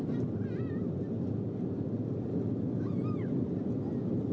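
Steady low rumble of an Embraer 190 jet heard from inside its cabin as it rolls along the runway, its GE CF34 turbofan engines running. Faint wavering voice-like sounds come in briefly about half a second in and again about three seconds in.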